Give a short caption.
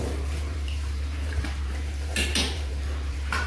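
A few short, sharp clicks and taps of milk containers being handled while baby monkeys drink, over a steady low hum.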